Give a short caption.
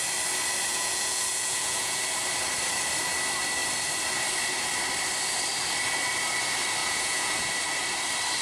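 Boeing 777 airliner's jet engines on final approach and landing.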